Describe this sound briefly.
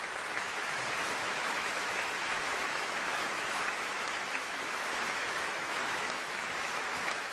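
Large audience applauding.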